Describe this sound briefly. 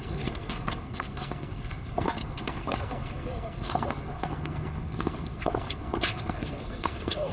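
Tennis balls struck by rackets and bouncing on a hard court in a practice rally: sharp pops at irregular intervals, a few much louder than the rest.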